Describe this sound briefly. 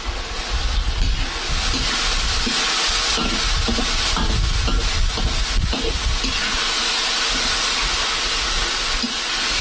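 Vegetables sizzling in hot oil in a metal wok while a metal spatula stirs and scrapes them around, with scrapes and clinks of the spatula against the pan.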